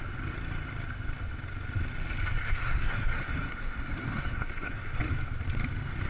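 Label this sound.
mini bike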